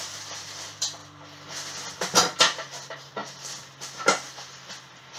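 Clear plastic film crinkling and rustling as it is handled and pulled around a nonstick cooker bowl, with a few sharp crackles about a second in, twice near the middle and once more toward the end.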